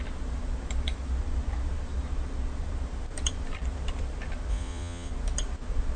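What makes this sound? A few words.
computer mouse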